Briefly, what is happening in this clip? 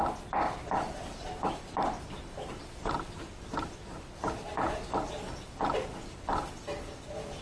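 Knife chopping pickles finely on a cutting board.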